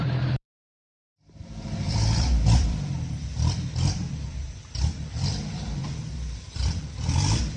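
A 4x4 engine idling steadily, cut off after about a second by a short gap of silence. Then a Daihatsu Taft 4x4's engine revs in uneven surges under load as it crawls up a rocky trail.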